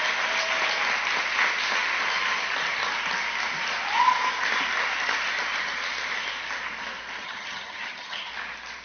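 Audience applauding, with a brief rising call from someone about halfway through; the clapping slowly dies away near the end.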